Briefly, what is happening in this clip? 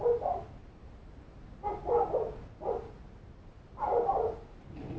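Big dogs barking outside the house, heard from indoors.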